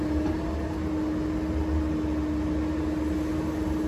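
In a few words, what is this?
excavator engine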